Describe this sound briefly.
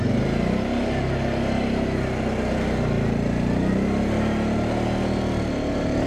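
CFMoto 500A ATV's single-cylinder four-stroke engine running under throttle from the rider's seat, its pitch rising and falling as it revs.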